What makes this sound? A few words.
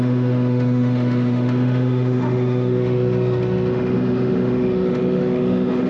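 lawn mower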